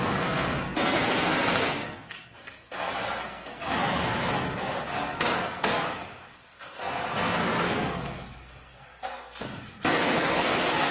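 Belt-fed machine gun fired from inside a room in repeated bursts of about one to two seconds with short pauses between, eight or so in all.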